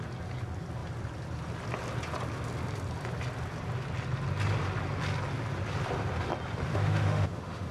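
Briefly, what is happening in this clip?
Toyota Tacoma pickups crawling slowly on a wet gravel trail: a steady low engine hum under the hiss and crackle of tyres rolling over wet gravel.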